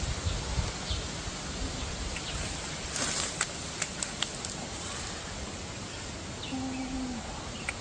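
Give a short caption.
Outdoor ambience with small birds chirping now and then over a steady hiss.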